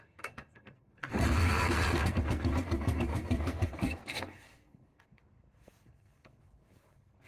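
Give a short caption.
1965 Marusho ST500's BMW-style flat-twin engine with loud megaphone exhaust pipes, being started.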